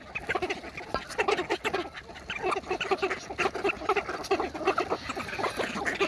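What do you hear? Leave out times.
A mixed flock of ducks (pintails, wigeon, mallards, Muscovy ducks, rosy-billed pochards) feeding on scattered grain right at the microphone: a busy, continuous clatter of bills pecking and dabbling at the grain and ground, with quacks and calls among it.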